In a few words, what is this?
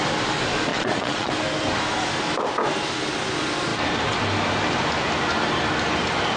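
bowls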